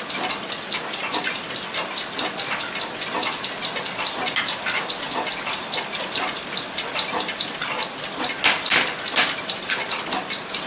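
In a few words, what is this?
clicking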